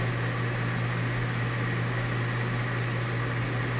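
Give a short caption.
Coleman CGU gas furnace running an ignition cycle with its vent blocked and its pressure switch bypassed, the conditions for flame rollout.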